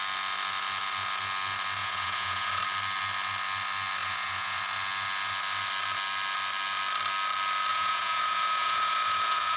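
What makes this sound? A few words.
electric motor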